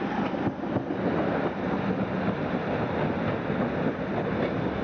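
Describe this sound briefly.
Train running through a station.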